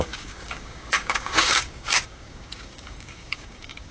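Clicks and rattles of the Umarex Beretta 92 CO2 BB pistol being handled, with a single sharp, loud snap about two seconds in.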